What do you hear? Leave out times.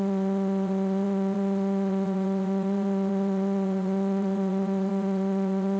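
Steady, unchanging electrical buzz with a stack of overtones: hum on the audio line of a videotape transfer while the player shows its blue no-signal screen.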